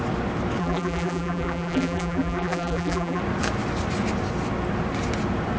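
Fingers squeezing and rubbing a cut block of high-density foam, giving several short, irregular rustles and squeaks over a steady background hiss and faint hum.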